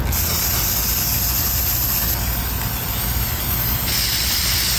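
Aerosol can of hammered-finish spray paint spraying in a steady hiss.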